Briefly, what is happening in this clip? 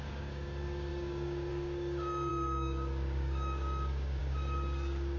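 ASV compact track loader's diesel engine running steadily under load.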